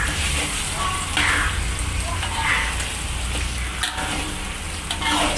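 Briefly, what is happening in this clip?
A metal spatula stirs and scrapes chicken pieces through spice paste frying in oil in an aluminium wok, over a steady sizzle. Repeated scrapes and clinks run throughout.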